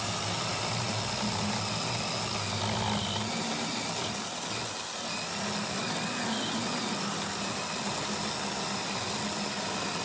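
Battery-powered brushless NaTiddy mini chainsaw running steadily as its chain cuts down through a small log, slicing off a round.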